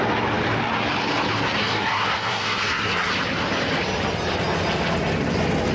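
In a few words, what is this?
propeller aircraft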